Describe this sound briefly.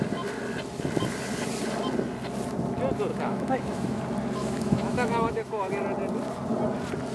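Steady drone of a paramotor engine running, with wind noise on the microphone.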